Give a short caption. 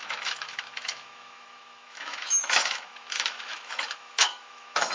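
Tow chain and hooks rattling and clanking against the steel deck of a flatbed tow truck, in four bursts of metallic clatter.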